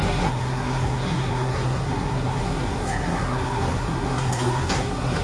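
JCB 3DX backhoe loader's diesel engine running steadily under load as the backhoe arm digs and swings, with a few sharp clicks about three and a half and four and a half seconds in.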